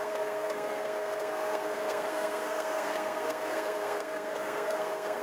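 Truck-mounted road sweeper running as it sweeps: a steady whine on two notes over an even rushing noise.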